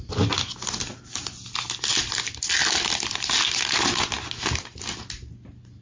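Foil wrapper of an Illusions NFL trading card pack crinkling as it is picked up and torn open, the crackling loudest about two and a half to four seconds in and dying away near the end.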